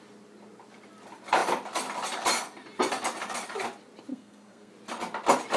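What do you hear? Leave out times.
Dishes and cutlery clattering and clinking in irregular bursts as they are handled and put away, with quiet gaps between.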